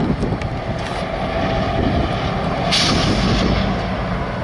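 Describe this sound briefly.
Diesel freight locomotives of a CN train (CN 4790 and GMTX 2274) running with a steady low rumble, wind buffeting the microphone.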